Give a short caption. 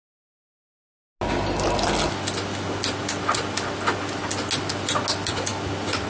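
Hands patting moist minced-meat patties into shape and pressing them into a glass baking dish.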